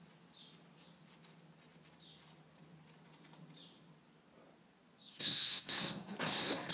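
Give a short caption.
Dusky lory giving shrill, piercing screeches.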